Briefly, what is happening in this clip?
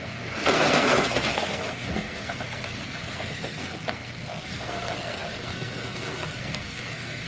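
Battery-powered TrackMaster toy train motors whirring steadily as the engines run along plastic track.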